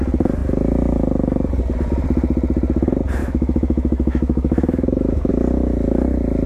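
Suzuki DR-Z400S's single-cylinder four-stroke engine running steadily through an aftermarket slip-on exhaust, with a few brief clicks and knocks partway through.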